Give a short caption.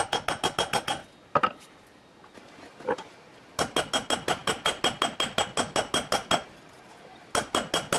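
Hand hammer striking red-hot steel on an anvil, hand-forging an old hammer head into a tomahawk blade.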